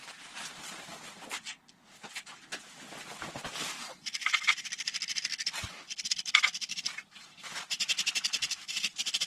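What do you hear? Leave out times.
Cloth rubbed against a scooter's engine casing in long stretches of scratchy swishing, with a few sharp clicks of hand tools.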